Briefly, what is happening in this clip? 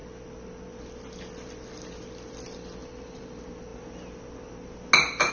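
Water poured faintly from a small bowl into a stainless-steel pressure cooker.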